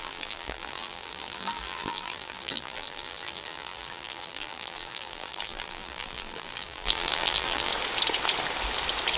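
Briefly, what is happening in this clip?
Marinated chicken pieces deep-frying in groundnut oil, a dense sizzle and crackle of bubbling oil.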